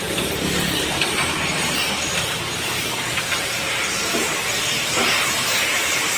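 Steady mechanical running noise with a hiss and a low rumble, and a few faint clicks.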